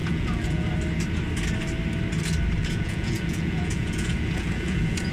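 Cabin noise inside a Boeing 737-800 taxiing: the steady low rumble of its CFM56 engines at taxi power, with faint light rattles over it.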